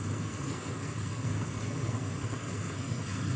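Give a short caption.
Sliced onions sizzling in oil in an aluminium pressure cooker, stirred with a perforated spoon that knocks against the pot several times.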